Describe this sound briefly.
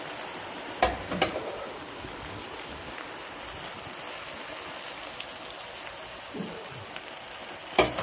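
Sugar syrup ladled over a pan of cut baklava, sizzling as it soaks in.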